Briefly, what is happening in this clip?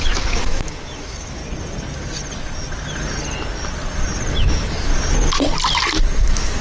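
Water splashing and sloshing as a person wades barefoot through a shallow muddy pond, in a dense run of splashes.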